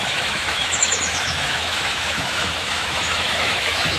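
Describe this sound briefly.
Steady rush of a small stream flowing through the park, with a bird chirping a few times in short, high trills.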